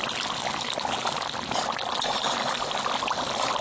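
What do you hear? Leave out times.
Curry bubbling in a pot.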